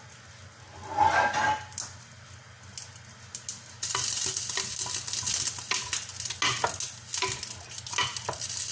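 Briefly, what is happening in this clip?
Wooden spoon stirring beef stew in a ceramic-coated pot, clicking and scraping against the sides over a sizzle from the hot pot.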